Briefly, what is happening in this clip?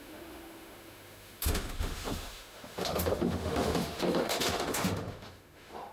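Traction elevator heard from inside the car: a series of clunks and knocks.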